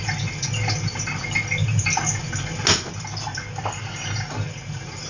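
A knife cutting and moving slices of king bolete (porcini) mushroom on a cutting board: scattered small clicks and scrapes, with one sharp knock about two and a half seconds in.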